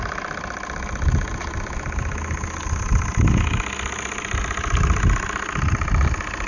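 Small Graham model steam engine in an RC tug running steadily with a fast, even chuffing beat. Irregular low buffeting comes and goes on top of it.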